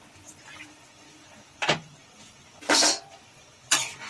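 A spatula knocking and scraping against the kadai three times while water is stirred into the gravy. The middle knock, about three seconds in, is the loudest.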